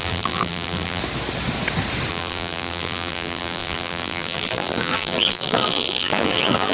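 Steady night chorus of crickets chirping at an even pulse. About four and a half seconds in it gives way to irregular crunching footsteps through brush and undergrowth, with a short bird chirp and a fast high trill.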